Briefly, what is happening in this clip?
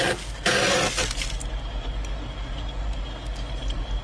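Metal spoon scraping and crunching thick frost off a freezer wall, stroke after stroke.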